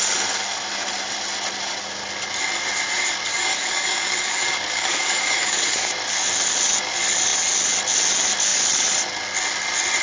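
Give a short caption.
A turning tool cutting the face of a large jacaranda bowl blank spinning on a wood lathe: a continuous scraping cut that surges and eases over and over as the tool is worked across the wood, over a steady low hum from the lathe's belt-driven motor.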